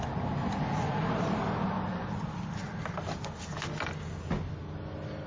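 A few sharp clicks and taps, a little past halfway through, as parts are handled at the exhaust-side VVT oil control valve and its electrical connector. They sit over a steady low background hum.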